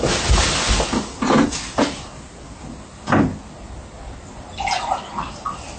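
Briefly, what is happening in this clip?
A person shifting about and handling things near the floor.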